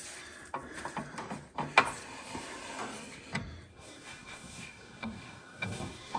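Greased axle shaft of a golf cart's Spicer axle being slid slowly into the axle tube through the new seal and bearing: quiet metal rubbing and scraping with a few sharp clicks, the loudest a little under two seconds in.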